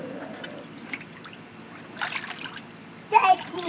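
Water splashing in a small plastic kiddie pool as a toddler moves and kicks in it: a short splash about two seconds in, then a louder one near the end together with a brief child's vocal sound.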